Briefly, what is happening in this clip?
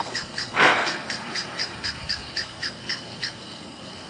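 Dusk bush ambience.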